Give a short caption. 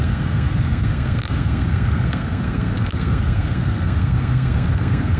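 A few light clicks and taps of a plastic transfer pipette against a glass nail-polish bottle and plastic cup while the bottle is filled with solution.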